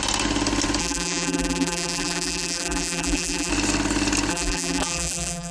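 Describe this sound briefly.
Film projector running with a rapid, even clatter.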